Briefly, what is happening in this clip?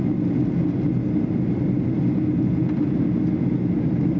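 Steady drone of an airliner's passenger cabin in flight, engine and air noise heard from a window seat during descent, with a strong low rumble and no change in level.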